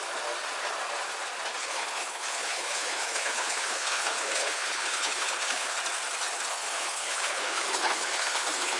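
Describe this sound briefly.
Märklin HO model train running on its track.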